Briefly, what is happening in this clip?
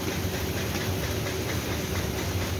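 Raisin-processing machinery running steadily: a constant low mechanical hum under an even, dense noise, with no breaks or changes.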